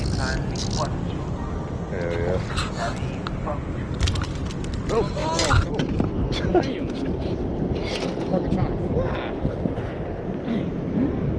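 Indistinct voices of several people talking off-mic over a steady low background rumble.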